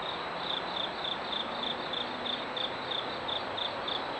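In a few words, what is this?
cricket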